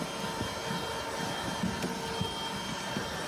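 Vacuum cleaner running steadily while hoovering a car's interior: an even rushing of air under a constant motor whine, with scattered light knocks.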